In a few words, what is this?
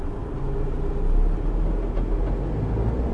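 car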